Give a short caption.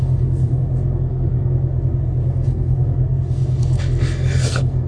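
Steady low rumble inside a parked car's cabin.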